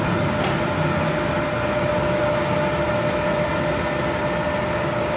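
Steady whir of an inverter welding machine's cooling fan idling while the machine is switched on, with one faint steady tone through it and a single short click just under half a second in.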